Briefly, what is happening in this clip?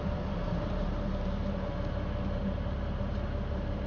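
A fire rescue boat's engines run low and steady as the boat is manoeuvred into its slip to dock.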